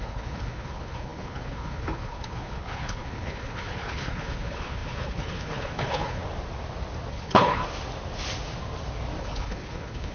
Lieyu Township, Kinmen County - Small village
Small village, In the vicinity of the temple
Zoom H2n MS +XY